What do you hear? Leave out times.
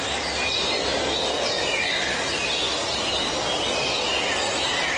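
Forest ambience: scattered short bird calls and chirps over a steady, even background hiss.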